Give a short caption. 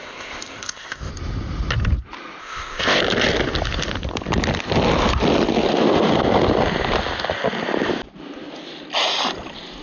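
Clumps of bait thrown by hand into shallow dam water, splashing several times.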